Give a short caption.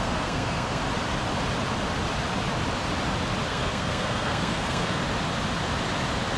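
Mountain river rushing over rapids and a small waterfall.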